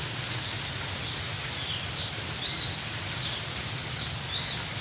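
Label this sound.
bird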